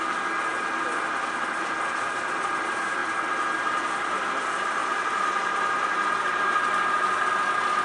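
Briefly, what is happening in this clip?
American Tool Works engine lathe running idle under power, the chuck turning without a cut.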